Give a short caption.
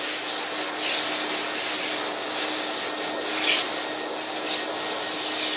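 High-velocity pet dryer blowing through a wet, curly dog coat via its hose nozzle: a steady motor hum under irregular scratchy, hissing bursts as the nozzle is worked through the fur.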